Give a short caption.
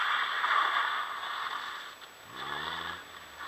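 Rally hatchback's engine revving up and down as the car slides around a tyre marker, with its tyres scrubbing on the pavement.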